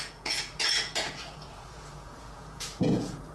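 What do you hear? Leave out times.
Metal spoon clinking and scraping against a glass bowl in quick repeated strokes while scooping out whipped cream.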